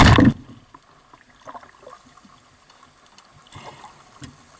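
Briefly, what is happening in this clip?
Underwater recording.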